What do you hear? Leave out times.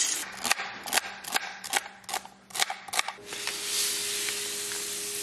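Kitchen knife chopping celery on a plastic cutting board: about ten sharp knocks of the blade hitting the board, irregularly spaced.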